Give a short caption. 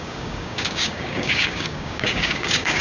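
A square sheet of paper being folded by hand: intermittent rustling and scraping as fingers press and run along the creases.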